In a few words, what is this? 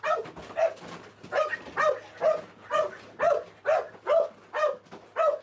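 dog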